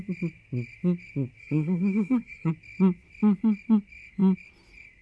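Crickets chirping in a steady pulsing rhythm, with a man humming a bouncy tune in short notes over them until about four and a half seconds in.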